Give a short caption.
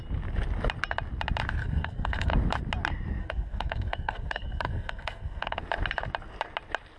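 Mountain bike rattling over a bumpy dirt trail.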